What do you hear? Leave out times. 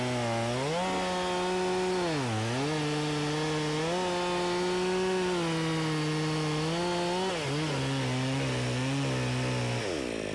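Two-stroke gas chainsaw bucking a dry maple log into firewood rounds, its engine pitch dipping and recovering as the chain bogs and clears in the cut.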